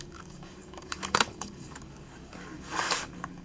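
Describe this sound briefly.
Cardboard retail box of a portable hard drive handled and opened by hand.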